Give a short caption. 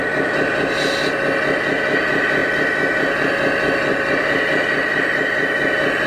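Scale RC hydraulic excavator working.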